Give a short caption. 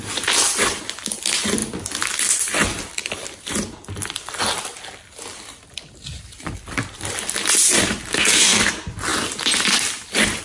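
Hands squeezing, stretching and pulling apart a large lump of slime mixed with clay and foam beads, making crackling, crinkly squishes.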